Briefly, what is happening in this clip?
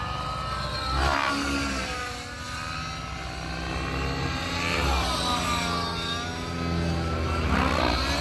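Radio-controlled helicopter flying aerobatics: its rotor and motor whine sweeps up and down in pitch as it swoops past several times.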